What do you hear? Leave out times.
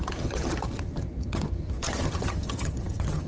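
Foil-lined Cheetos snack bag crinkling as a hand rummages inside it for snacks: an irregular run of crackles, with a few louder rustles.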